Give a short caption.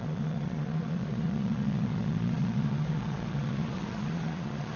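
A large motor yacht's engines running steadily, a low hum that grows louder as the boat comes closer.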